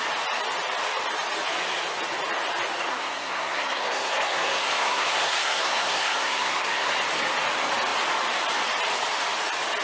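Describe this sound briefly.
Williams Delaware & Hudson PA-1 O-gauge model diesel pair, a powered unit and a dummy, running on the track with a steady rolling and motor noise that grows a little louder as it passes close.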